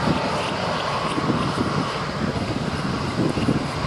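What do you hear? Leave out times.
Boeing 787 airliner taxiing slowly, its two jet engines running at a steady idle hum with a faint whine above it.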